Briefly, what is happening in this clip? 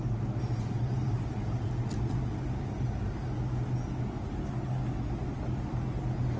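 Steady low hum of running engine machinery, even in pitch throughout, with no change in speed.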